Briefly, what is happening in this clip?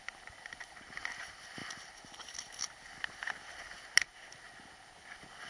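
Skis scraping and hissing over hard-packed, bumpy piste snow during a downhill run.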